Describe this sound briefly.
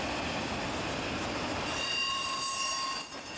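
Freight train of autorack cars rolling past at close range, with the steady rumble of wheels on rail.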